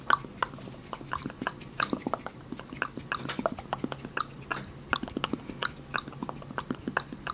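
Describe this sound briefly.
Close-miked ASMR mouth sounds.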